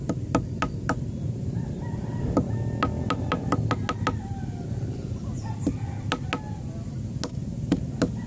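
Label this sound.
tick crushing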